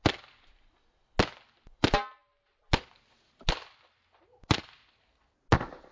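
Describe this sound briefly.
Handheld roman-candle firework shots.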